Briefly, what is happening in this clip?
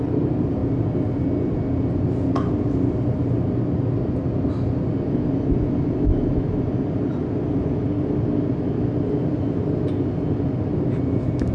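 Steady low hum of café room tone, with a few faint clicks and soft rubbing of a dish towel on a drinking glass.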